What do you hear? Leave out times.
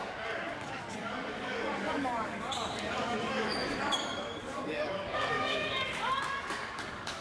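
Indoor basketball game: a ball bouncing on a hardwood court, sneakers squeaking and players and spectators shouting.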